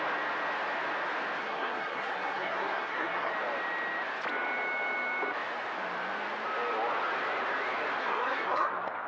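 CB radio receiver on channel 28 passing steady static hiss between transmissions, with a few faint steady whistle tones coming and going about halfway through.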